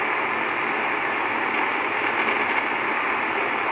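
Steady, even hiss of the recording's background noise, with no speech.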